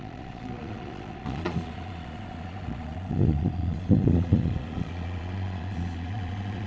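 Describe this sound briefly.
Doosan mini excavator's diesel engine running as it digs soil, with scattered knocks and clanks from the work.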